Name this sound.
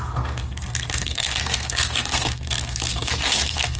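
card pack wrapper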